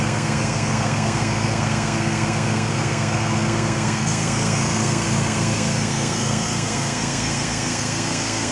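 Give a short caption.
A 3 kW remote-start portable generator's engine running steadily under a heavy load of about 2.8 kW.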